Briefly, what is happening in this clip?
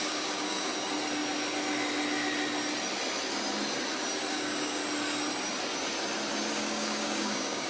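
Benchtop table saw running with a high motor whine while ripping a wooden board lengthwise.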